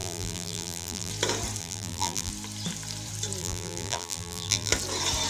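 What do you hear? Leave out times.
Sliced onions sizzling in hot oil in a steel pot, with a steady hiss, while a steel ladle stirs them and now and then scrapes and clinks against the pot. The onions are being fried toward golden brown.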